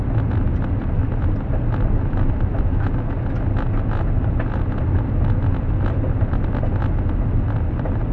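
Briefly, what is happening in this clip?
A car driving steadily, with a low engine and tyre rumble and many small ticks and crackles throughout.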